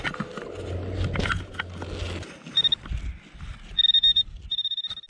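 A spade cutting and knocking into turf and soil, then a handheld pinpointer probe buzzing in three short high-pitched bursts as it closes on a buried lead musket ball.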